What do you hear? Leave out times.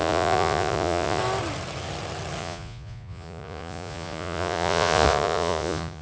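Economy V8 demolition derby cars with their engines revving hard, the pitch swinging up and down in repeated swells, several engines at once.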